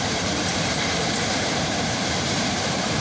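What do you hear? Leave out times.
Steady rushing noise of a tall waterfall, falling water pouring into a gorge. It is an even, unchanging noise.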